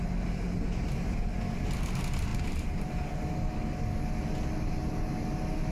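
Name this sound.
bus engine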